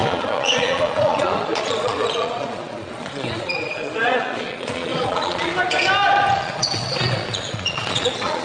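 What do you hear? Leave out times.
Floorball play in a sports hall: frequent sharp clacks of sticks striking the plastic ball and the floor, under players and spectators calling out, echoing in the hall.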